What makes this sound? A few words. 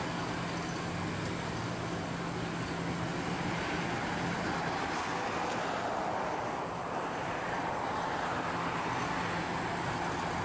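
freight train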